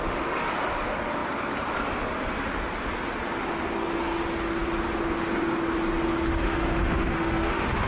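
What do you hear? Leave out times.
Boeing 767-300ER jet engines rumbling steadily as the airliner touches down and rolls out on the runway.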